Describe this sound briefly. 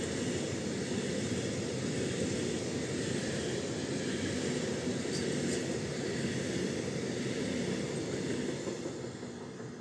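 Freight train hauled by a Sulzer diesel locomotive passing close by.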